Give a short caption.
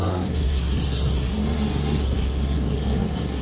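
Honda VF1000 V4 motorcycle engine driving a homemade dune buggy. The engine pitch climbs and drops again and again as the throttle is worked.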